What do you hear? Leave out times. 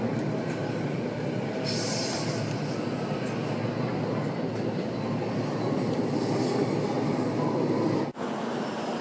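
Steady rumble of a commuter train running on its rails, heard from inside the carriage.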